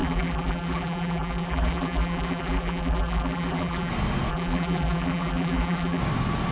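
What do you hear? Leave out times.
Running sound inside a Meitetsu 3100 series electric train car with Toshiba IGBT inverter drive: a steady rumble of wheels on rail with a steady tone above it, the train running at an even speed.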